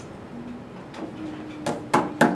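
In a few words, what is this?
clicks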